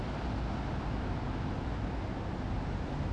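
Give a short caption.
Steady ocean surf washing onto the beach, with wind rumbling on the microphone.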